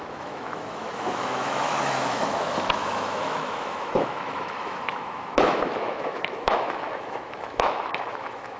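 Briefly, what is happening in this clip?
Aerial fireworks shells bursting.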